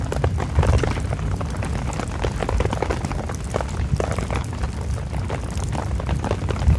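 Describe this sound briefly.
Heavy rain drumming on a tarp shelter, a dense patter of drops.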